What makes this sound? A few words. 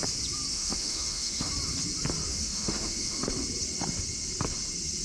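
footsteps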